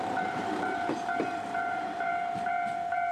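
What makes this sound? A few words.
crossing bell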